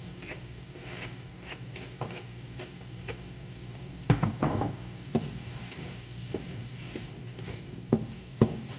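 Chopped onion sizzling in butter in a wok, with a spatula scraping and tapping on the pan and cutting board. There is a louder clatter about four seconds in and several sharp taps near the end, over a steady low hum.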